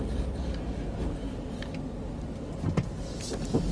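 Low, steady rumble of a car's engine and tyres heard from inside the cabin as it rolls slowly forward, with one faint click about three seconds in.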